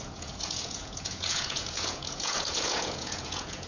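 Wrapper of a Topps baseball card pack being torn open and crinkled in the hands: a run of crackling rustles, loudest about two and a half seconds in.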